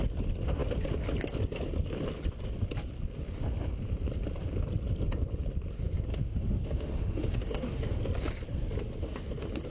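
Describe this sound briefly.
Downhill mountain bike ridden fast over dirt, grass and fallen leaves, heard from a camera on the bike: a steady low rumble of tyres on the ground, with frequent knocks and rattles as the bike goes over bumps.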